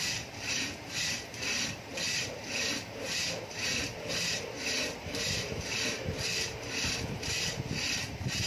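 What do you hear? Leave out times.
Rope of a hand-pulled rope exerciser rasping through its overhead ring with each alternating pull on the handles.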